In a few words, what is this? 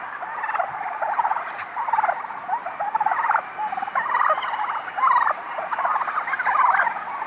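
turkey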